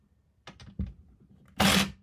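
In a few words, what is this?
impact driver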